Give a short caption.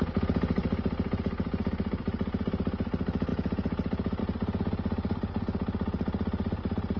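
2023 Kawasaki KX450X's single-cylinder four-stroke engine fires up and settles into a steady idle.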